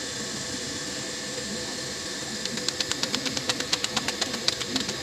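Roti dough slapped flat between the palms by hand: a quick, even run of slaps, several a second, starting about halfway through. Under it runs the steady hiss of a lit gas stove burner.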